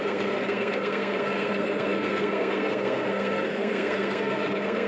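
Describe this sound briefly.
Parkside PTBM 500 ES bench drill press running at a steady speed as its twist bit drills a test hole through a metal flat bar held in a vise: a constant motor hum and whine that keeps an even pitch.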